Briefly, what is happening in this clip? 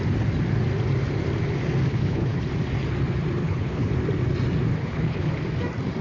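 Steady lakeside noise of wind and splashing water, with a low, even rumble underneath and no distinct events.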